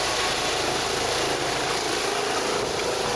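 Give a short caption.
Rescue helicopter's rotor and turbine noise, loud and steady as it descends to land.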